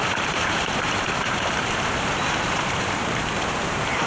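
Loose dirt crunching and scraping under a long-handled hand tool, in short irregular gritty crackles over a steady hiss, busiest in the first second and a half.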